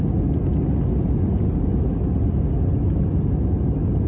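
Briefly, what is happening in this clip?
Jet airliner's engines at take-off power, heard from inside the cabin over the wing: a loud, steady rumble through the take-off roll and lift-off into the climb.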